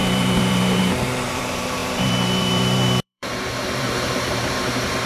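Flsun i3 3D printer running: its stepper motors give off steady pitched whines that start and stop about every second as the print head moves, over a steady fan hum. The sound drops out briefly about three seconds in.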